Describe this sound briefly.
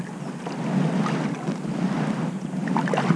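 Kayak paddle strokes.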